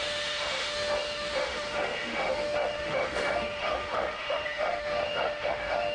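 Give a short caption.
Model Norfolk & Western J-class 4-8-4 steam locomotive running on a three-rail layout, its onboard sound system giving a steady steam hiss.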